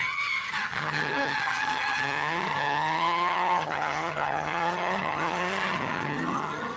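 Suzuki Alto kei car drifting: its tyres squeal steadily under a long slide while the small engine revs rise and fall again and again as the throttle is worked.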